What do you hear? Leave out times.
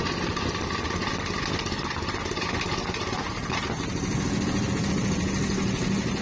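Small petrol engine of a tamping rammer (jumping-jack soil compactor) running steadily on a test run after repair.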